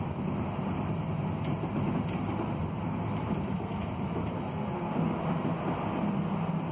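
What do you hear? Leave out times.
Scania K280UB bus under way, heard inside the passenger cabin: its 280 hp Scania DC09 Euro 6 diesel and ZF Ecolife automatic drivetrain give a steady rumble.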